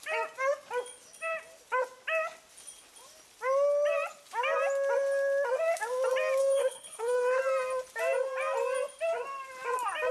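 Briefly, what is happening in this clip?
A pack of beagles baying on a rabbit's trail, several hounds' voices overlapping in a steady chorus.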